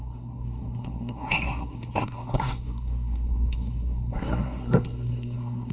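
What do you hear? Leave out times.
A steady low machine hum heard underwater, with a few short scrapes and knocks against a boat hull.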